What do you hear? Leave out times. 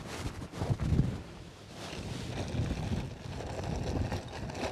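Wind gusting over the microphone outdoors, with low buffeting swells and rustling.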